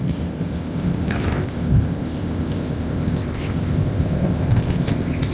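A steady low rumble with a faint steady hum, with short high bird chirps now and then and a few light clicks near the end.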